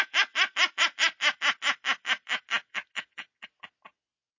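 A cackling laugh: a rapid run of 'ha' pulses, about five a second, that slow and fade away, stopping about four seconds in.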